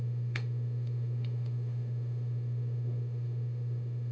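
Steady low electrical hum from the electric hot plate as it heats, with one light click about half a second in.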